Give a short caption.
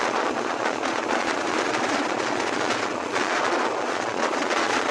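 Motorcycle riding in city traffic: wind buffeting the microphone over a steady mix of engine and road noise.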